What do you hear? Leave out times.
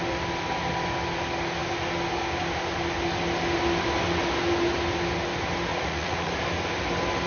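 Running sound inside a Seibu 101 series resistance-controlled commuter train car at speed: a steady rumble of wheels on rail with the hum of the traction motors and gears held at a near-constant pitch.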